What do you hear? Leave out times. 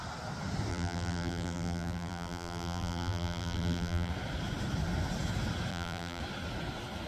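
CFM LEAP-1B jet engines of a Southwest Boeing 737 MAX climbing overhead: a steady rush that grows louder as the jet comes closer.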